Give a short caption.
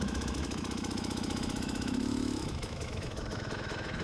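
Dirt bike engine running steadily as the bike is ridden along a trail.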